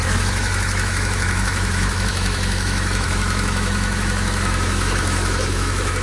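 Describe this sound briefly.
Komatsu D20P bulldozer's diesel engine running steadily with a deep, even hum.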